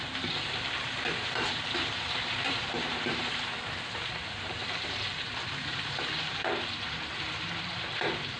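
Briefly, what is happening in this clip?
Chopped vegetables and shredded chicken sizzling in hot oil in a stainless steel wok, stirred with a metal spatula that scrapes and clanks against the wok at irregular moments.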